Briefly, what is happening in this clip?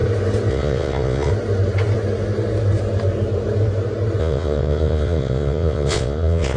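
Hot water from an electric kettle rushing steadily into a mug.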